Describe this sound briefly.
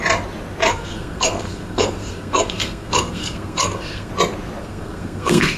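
Large tailor's scissors cutting through pink pattern paper.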